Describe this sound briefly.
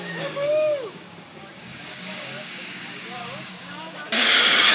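Off-road vehicle noise with people exclaiming.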